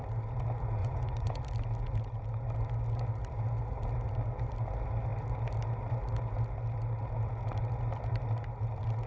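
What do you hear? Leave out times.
Bicycle ride on a wet road in rain as picked up by a handlebar-mounted GoPro Hero 4: a steady low rumble of road and tyre vibration coming through the mount, with many small ticks and taps over it.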